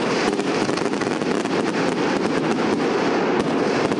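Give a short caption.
Fireworks display.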